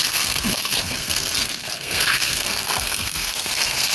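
Plastic shrink wrap crinkling and crackling as it is torn and peeled off a sealed card portfolio, a dense run of small sharp crackles.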